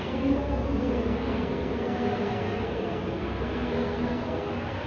Villa Arson, Avenue Stephen Liegeard, Nice, France - Hallway ambience, voices and footsteps
A group of children in a room nearby, someone whistling, people talking and walking, dropping things somewhere down the corridor.
The walls, floors and ceilings are all made of concrete so reflects sound very well.